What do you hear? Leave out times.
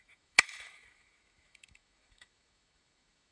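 Handgun shots fired one at a time.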